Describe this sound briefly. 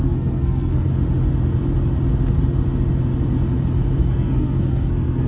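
Steady low drone of a bus's engine and road noise heard from inside the cabin while it travels along a highway, with a constant low hum.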